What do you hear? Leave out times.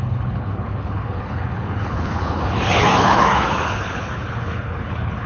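A car passing by on the road.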